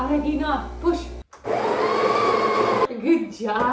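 Built-in grinder of an espresso machine running for about a second and a half, grinding coffee beans. It starts sharply about halfway through and cuts off suddenly, between voices.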